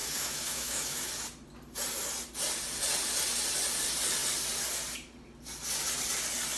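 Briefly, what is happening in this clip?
Aerosol can of pink temporary hair colour spray hissing in several long sprays with short pauses between them.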